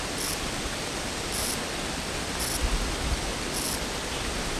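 Steady hiss of background noise with a low rumble underneath, and a faint short high-pitched tick about once a second.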